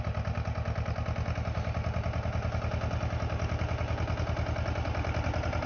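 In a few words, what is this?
tractor engine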